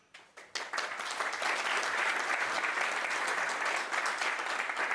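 Audience applauding: a few scattered claps that swell into full, steady applause about a second in.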